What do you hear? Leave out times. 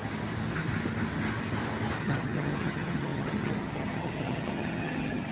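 BCNA covered-wagon freight train passing close by: a steady noise of steel wheels running on the rails.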